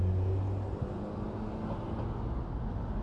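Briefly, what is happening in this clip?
Street traffic: vehicle engines running steadily at low speed.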